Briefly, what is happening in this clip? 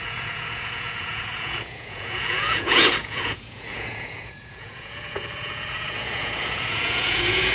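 Traxxas TRX-4 Sport RC crawler truck driving on gravel: its electric motor and gears whine steadily while the tyres crunch over stones.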